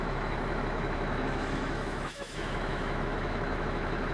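Caterpillar C12 diesel engine of a 7-ton military 6x6 truck running steadily, with a brief dip about two seconds in.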